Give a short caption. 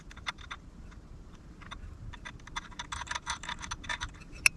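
A scribe drawn along a square across a plate to mark where holes will be drilled: faint, rapid, scratchy ticking in several short strokes with pauses between.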